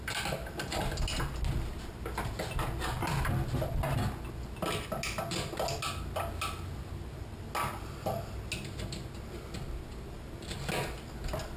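Irregular small metallic clicks, taps and scrapes of a hand tool prying and knocking at the governor's retaining ring inside the open crankcase of a 6.5 hp Honda-clone engine, with a few louder knocks near the end.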